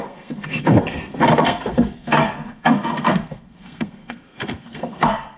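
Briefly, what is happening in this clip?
A 10 mm wrench working the nut on a car battery's negative terminal clamp, and the clamp being worked loose on the post.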